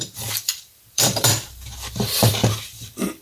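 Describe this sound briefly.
Steel screw-down bench clamps being unscrewed and lifted off glued-up pallet-wood blanks on a wooden workbench. Irregular metal clanks and wooden knocks come as the clamp parts and blocks are handled and set down.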